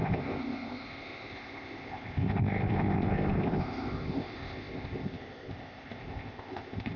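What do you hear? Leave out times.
Scuba diver breathing through a regulator underwater.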